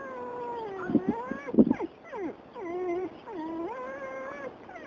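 A dog whining and whimpering in long, wavering whines that slide down and back up in pitch, with a short sharp yip about one and a half seconds in. The whines are the sound of a dog eager to get to a horse it has spotted.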